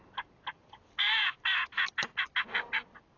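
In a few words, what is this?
duck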